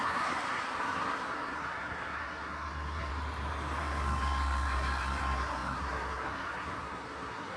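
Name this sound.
freight train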